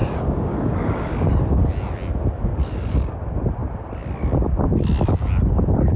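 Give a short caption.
Gulls calling.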